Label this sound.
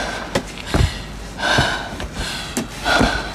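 breathing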